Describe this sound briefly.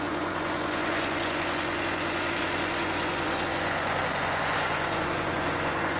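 The engine of a cable-tool drill rig idling steadily.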